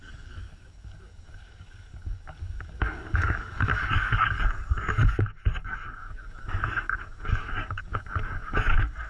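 Lake water lapping and slapping against a small boat's hull, with wind buffeting the microphone. From about two and a half seconds in, a whirring tone comes and goes in repeated spurts, mixed with small knocks.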